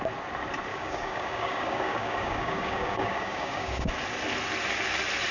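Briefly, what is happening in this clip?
Hilsa fish heads frying in hot oil in a kadai: a steady sizzle that slowly grows louder.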